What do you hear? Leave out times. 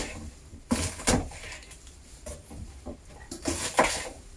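Hand food preparation: a knife cutting and tapping on a wooden board, with clay bowls and wooden dishes being handled. It comes as irregular short knocks and scrapes, a few of them louder.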